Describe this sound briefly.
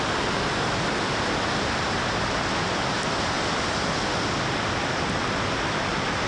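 Stream water rushing over rocks in small cascades, a steady rush.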